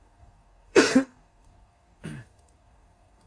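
A man coughs sharply once about half a second in, then gives a second, shorter and quieter cough about a second later.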